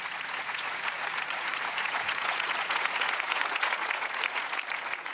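Large audience applauding: many hands clapping together in a dense, continuous ovation that grows louder over the first couple of seconds.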